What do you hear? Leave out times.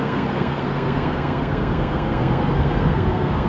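Steady outdoor noise of wind on the microphone and ocean surf.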